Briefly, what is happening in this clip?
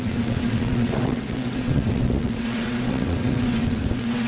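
Multirotor drone's electric motors and propellers humming steadily, heard through its onboard camera, with wind buffeting the microphone.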